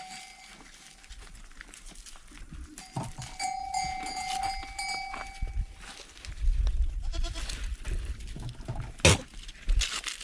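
Goats and sheep of a herd, with a long steady ringing tone twice and a sharp knock near the end.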